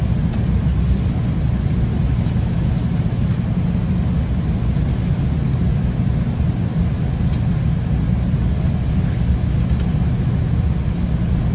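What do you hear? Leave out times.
Steady low rumble of a GO Transit bilevel commuter coach running between stations, heard from inside the car, with a few faint clicks.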